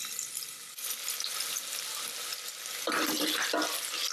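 Diced onion sizzling and crackling in hot oil in a stainless steel Instant Pot inner pot on sauté mode. About three seconds in, a silicone spoon starts stirring it, in several louder strokes.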